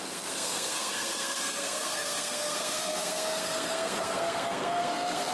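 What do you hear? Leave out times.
Keihan 9000-series electric train (set 9004) pulling away from a station platform. The VVVF inverter motor whine rises slowly in pitch as the train gathers speed, over a growing wheel-and-car rumble.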